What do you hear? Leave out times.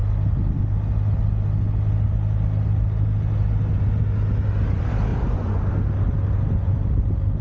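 Steady engine drone with a strong, even low hum.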